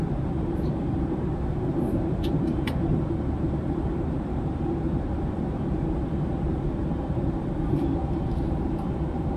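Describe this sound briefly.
Steady airliner cabin drone at cruise: engine and airflow rumble with a low hum.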